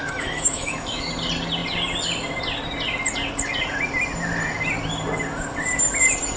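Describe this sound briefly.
A chorus of many birds chirping and calling over one another, a dense run of short high chirps and trills.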